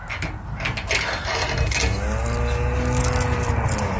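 Small metal greenhouse base parts being handled: a few light metallic clicks as an L-shaped corner bracket is slid into a side piece, with a faint drawn-out tone over the second half.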